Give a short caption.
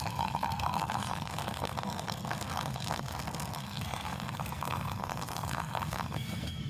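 Hot water poured in a thin stream from a gooseneck kettle into an AeroPress onto coffee grounds.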